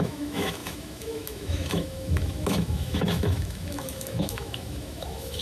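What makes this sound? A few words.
slime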